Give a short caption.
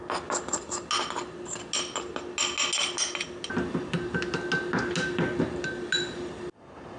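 Wooden chopsticks stirring and tapping against a small glass bowl, mixing tempura batter in a run of quick clicks.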